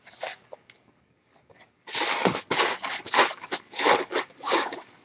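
A kitten scratching in granular cat litter on a plastic-backed pee pad: a few faint scuffs, then from about two seconds in a quick run of about eight crunching, rustling scrapes lasting some three seconds.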